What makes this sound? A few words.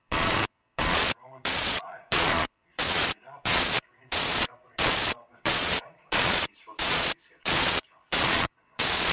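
static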